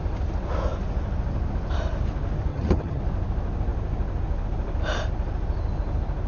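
Steady low road and engine rumble inside a moving car's cabin, with a few short breaths from the driver and a single sharp click about two and a half seconds in.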